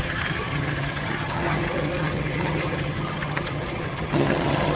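Chickpea vegetable cutlets sizzling softly in a pan lightly greased with ghee: a steady frying hiss with a few small crackles, over a low hum that grows louder about four seconds in.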